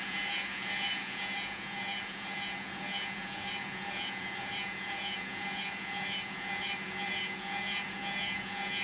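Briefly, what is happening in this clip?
CNC wooden-handle lathe machining a paint-brush handle.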